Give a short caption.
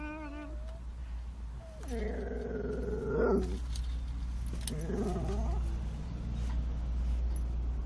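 Whippets at play, one making wavering, drawn-out whines and grumbles in three bouts.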